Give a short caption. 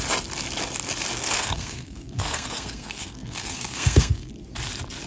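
Crinkling and rustling of wrapping as jewelry is unpacked and handled.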